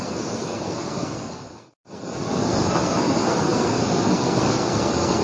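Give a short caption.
Steady rushing of water falling at a waterfall.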